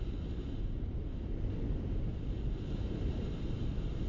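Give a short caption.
Wind buffeting the microphone of a camera on a tandem paraglider in flight.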